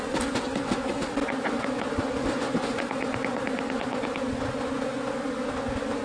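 A honeybee colony buzzing steadily, disturbed while it is being taken from the bait box. Over the hum come light taps, a few spaced out, then a quick run of about a dozen near the middle, as the comb is jarred to shake the bees off it into the catching bag.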